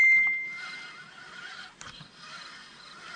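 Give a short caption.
Small birds chirping and twittering in the background.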